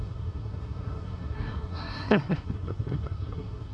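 Motorcycle engines idling with a steady low rumble. A short vocal sound cuts in about two and a half seconds in.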